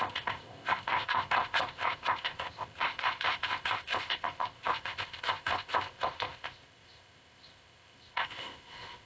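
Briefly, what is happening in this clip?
Cleaver thinly slicing garlic cloves on a wooden cutting board.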